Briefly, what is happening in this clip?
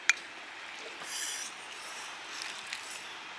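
Ramyeon noodles being slurped in short, loud bursts, with a few sharp clicks of utensils on a steel camping cup.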